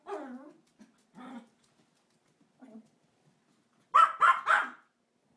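Toy poodle puppy making small whiny, growling sounds, then three quick sharp barks about a second before the end, barking at something under the furniture.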